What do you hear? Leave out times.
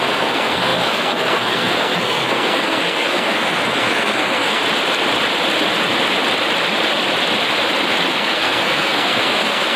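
River water rushing and splashing over rocks in shallow rapids, a loud, steady noise.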